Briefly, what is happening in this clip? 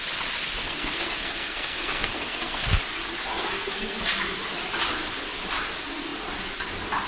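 Steady hiss of water.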